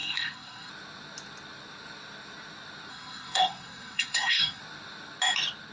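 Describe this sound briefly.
A metal teaspoon clinking against a dish as jelly cubes are spooned out and set down: a few short, sharp clinks in small clusters.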